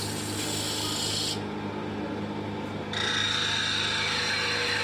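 Wood lathe spinning a wooden cup blank while a hand-held turning gouge shaves it: a steady hum under a hissing scrape of the cutting tool. The scrape breaks off for about a second and a half partway through, then starts again.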